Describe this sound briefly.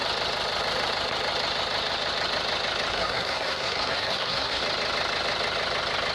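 Renault 1.5 dCi four-cylinder common-rail diesel engine idling steadily, heard close up in the open engine bay, with a fast, even diesel tick. This is the normal sound of a healthy 1.5 dCi with no fault.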